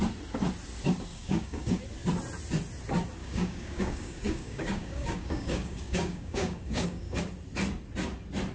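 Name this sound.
steam train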